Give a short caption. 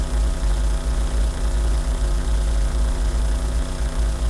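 Steady electrical mains hum: a low, unchanging hum with a stack of higher overtones and faint hiss above it.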